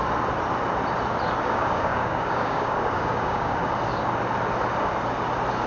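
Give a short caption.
Steady wash of distant city traffic noise heard from a height, an even continuous hum of road traffic with no single vehicle standing out. Faint short high chirps come and go through it.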